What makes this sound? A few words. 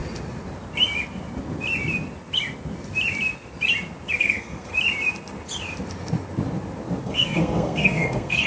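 bird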